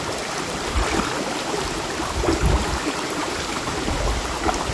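Shallow rocky river flowing steadily, with a few light splashes in the water.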